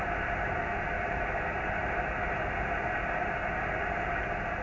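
Steady static hiss from an amateur radio receiver tuned to a satellite's CW beacon frequency, with no beacon signal coming through.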